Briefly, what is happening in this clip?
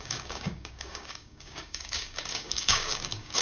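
A foil trading-card pack crinkling as hands tear it open and pull it apart, in a run of short crackly bursts.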